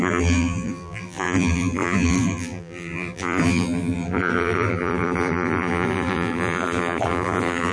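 A person making growling, roaring noises with the voice: several short growls, then one long drawn-out growl from about halfway through. A brief sharp click comes near the end.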